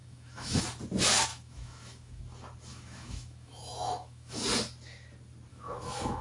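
A man breathing forcefully through his nose as he moves through yoga poses: short, sharp exhales, two close together about half a second in (the second the loudest), then more, softer breaths through the middle and near the end. A low, steady hum sits underneath.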